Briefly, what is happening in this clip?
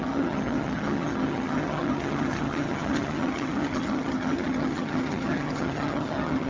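G scale model train running along its track: a steady whirr and rumble of the motor and wheels on the rails.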